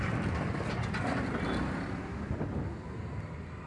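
Vehicle noise: a steady, even rush that slowly fades toward the end, with a few faint clicks.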